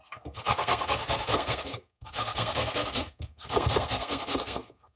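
A peeled onion being grated by hand on a stainless steel box grater: quick back-and-forth scraping strokes in three runs with brief pauses between them.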